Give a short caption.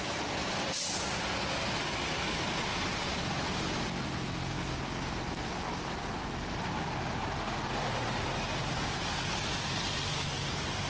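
Motorcycle engines running loud as bikes ride past one after another, the engine pitch rising and falling as they pass and rev.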